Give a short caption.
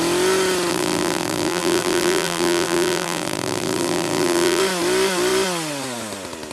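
A Poulan P3314 chainsaw's 33cc two-stroke engine runs unloaded, its speed wavering up and down.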